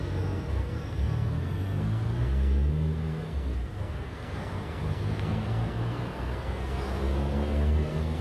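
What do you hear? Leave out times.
Busy road traffic: car engines running and passing. Engine notes rise in pitch several times as vehicles pull away.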